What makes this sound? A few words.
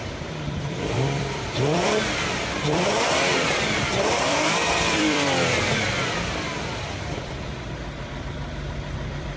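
car exhaust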